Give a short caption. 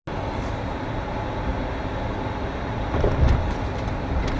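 Steady road and engine noise heard inside a moving Jeep's cabin.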